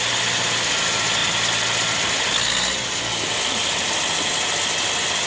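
Universal 650 farm tractor's diesel engine running steadily, close up.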